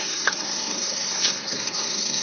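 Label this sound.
insect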